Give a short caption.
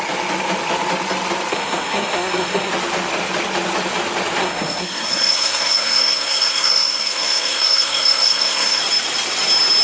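A steam-powered threshing rig running steadily: a 1915 steam traction engine driving a 1911 Case grain separator by flat belt while it threshes oats.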